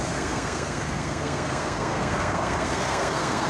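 Road traffic going by, a steady noise that swells a little after the halfway point.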